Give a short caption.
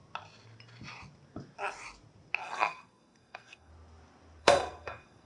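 Chopped chocolate scraped off a wooden cutting board with a knife blade into a glass bowl.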